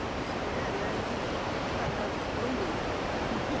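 Steady rushing roar of water pouring through a dam's open spillway gates, heard from a small boat on the tailwater.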